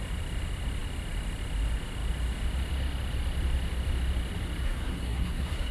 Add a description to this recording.
Frogs calling, Sony PCM D50 + Soundman OKM II